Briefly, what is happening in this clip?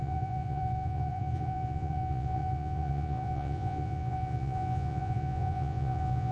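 Level-crossing warning alarm sounding one steady, unbroken high tone, warning of an approaching train, over a low rumble.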